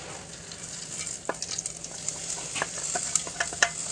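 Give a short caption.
Vermicelli and rice sizzling in hot oil in a stainless steel pot while a wooden spoon stirs them, with many short scrapes and clicks of the spoon and grains against the pot.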